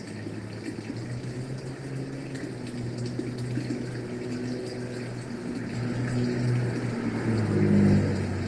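Background hum with a water-like rushing noise behind it, slowly swelling and loudest about eight seconds in.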